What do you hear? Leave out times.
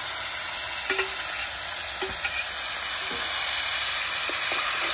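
Seasoned rooster pieces frying in hot oil in a black pan over a wood fire, sizzling steadily. A metal spatula stirs them, with occasional sharp taps and scrapes against the pan.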